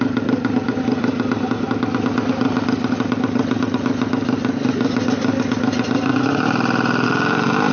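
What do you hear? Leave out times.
Drag-race motorcycle engine with twin exhaust silencers idling with a steady, fast pulse.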